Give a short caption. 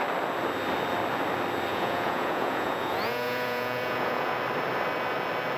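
Electric motor and propeller of a Sky Surfer RC glider in flight, heard from a camera on the plane: a steady whine over rushing wind.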